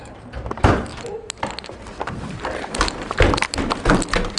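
Handling knocks and clicks from a camera being moved and carried, with one sharp knock about half a second in and a rapid, irregular run of clicks and bumps in the last two seconds.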